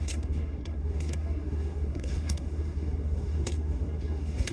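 Plastic clothes hangers clicking and scraping against a metal clothing rack as garments are slid aside by hand: a handful of sharp clicks at irregular intervals, over a steady low hum.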